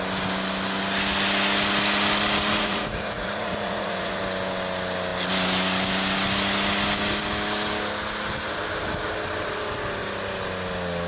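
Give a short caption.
BMW E36 325is's 2.5-litre straight-six engine running hard on track, its pitch rising and falling with the revs.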